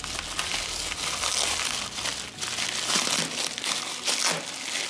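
Plastic bubble wrap crinkling and rustling as it is unwrapped by hand, with sharper crackles now and then.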